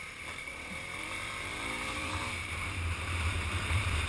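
Kawasaki dirt bike engine pulling along a dirt trail, revving up and growing louder, heard from the rider's own bike.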